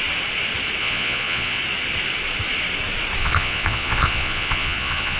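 Steady rushing roar of a large whitewater rapid, with a few sharp knocks a little past halfway.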